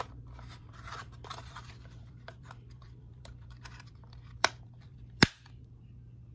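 Plastic housings being pressed and slid together by hand as an Awair Omni in-wall mount backpack is fitted to the surface mount: scraping and rubbing, a light click near the start, then two sharp plastic clicks under a second apart near the end as the parts snap home.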